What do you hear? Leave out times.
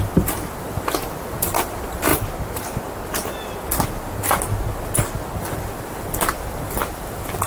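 Footsteps on a rocky, debris-strewn trail.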